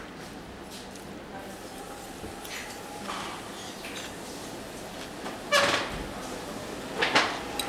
Restaurant Fulir, disappeared in transition, Zagreb, Croatia - sounds from 10 years ago
sounds of Ilica street with trams passing by recorded from the inside of a restaurant in quiet hours ( the identity and design of the restaurant were dedicated to one of the best Croatian films); exists no more
City of Zagreb, Croatia